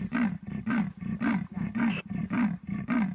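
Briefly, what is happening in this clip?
Leopard calling.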